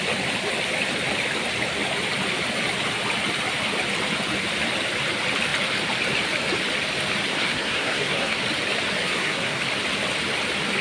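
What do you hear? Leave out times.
Shallow stream running over rocks: a steady rush of water.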